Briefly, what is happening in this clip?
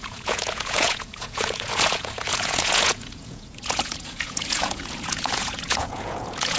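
Wet sand-cement chunks crumbled by hand into a basin of water.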